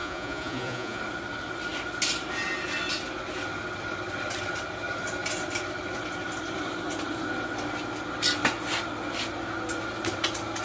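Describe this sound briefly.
Knocks and clicks of a traction bed's steel frame being handled and set on its legs.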